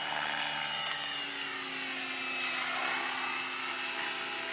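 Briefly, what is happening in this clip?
Align T-Rex 550E electric RC helicopter in flight: the buzz of its spinning rotors under a high electric-motor whine, the tone shifting as it passes and turns.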